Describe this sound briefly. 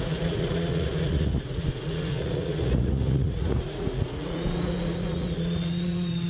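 Electric quadcopter motors and propellers whining, heard from the onboard camera, the pitch shifting up and down with throttle.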